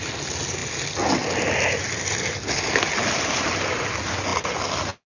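Water spraying from a garden hose onto potted plants and mulch, a steady hiss, with a brief dropout in the sound near the end.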